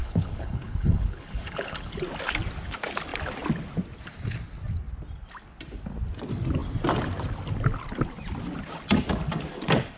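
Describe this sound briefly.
Open canoes being paddled through shallow water: irregular paddle splashes and knocks of paddles against the hull, with wind on the microphone.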